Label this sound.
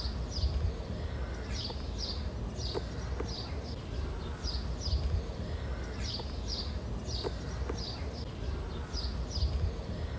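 nature ambience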